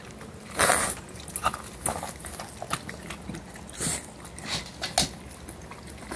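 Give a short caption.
Two dogs biting and gnawing kernels off a corn cob held in a hand.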